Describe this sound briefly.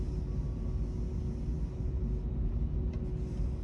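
Cabin noise of an Airbus A321neo taxiing, heard from a window seat: its Pratt & Whitney geared turbofans running at low taxi power give a steady low rumble with a constant hum on top.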